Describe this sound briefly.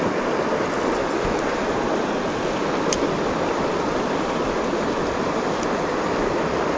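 River water flowing steadily, a continuous rushing noise.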